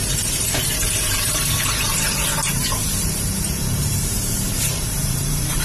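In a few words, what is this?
pouring water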